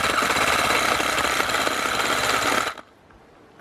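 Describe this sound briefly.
Cordless reciprocating saw cutting through a red deer carcass's ribs along the spine.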